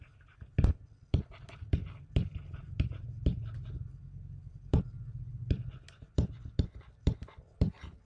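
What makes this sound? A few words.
computer clicks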